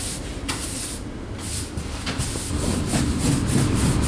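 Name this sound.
broom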